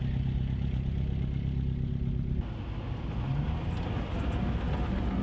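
Classic car engines at low speed, rolling slowly past. A steady low engine note changes abruptly about two and a half seconds in to a second car's engine, which rises briefly in pitch as it is revved a little.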